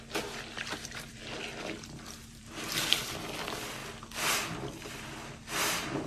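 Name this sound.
sponge squeezing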